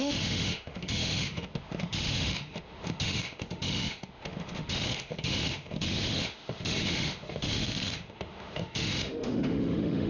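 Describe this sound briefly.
An engine or machine running.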